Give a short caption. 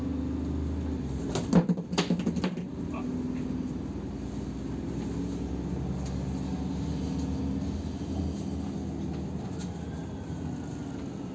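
Solaris Urbino 12 city bus under way, heard from inside the passenger cabin: steady engine and drivetrain rumble with a whine that rises and falls in pitch several times.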